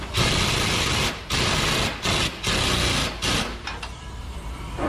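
Pneumatic impact wrench run in a string of short bursts, each under a second, stopping about four seconds in, on the bolts of a DAF truck's cab shock absorbers. Under it is a steady low hum.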